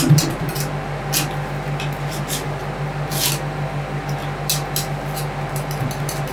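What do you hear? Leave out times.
Metal ice cream roll spatulas tapping, chopping and scraping on a frozen steel cold plate, in irregular sharp clicks with a few harder strikes, over a steady low hum.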